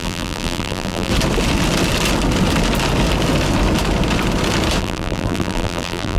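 Large hail and rain pelting down: a steady, dense patter of impacts with many sharp individual hits.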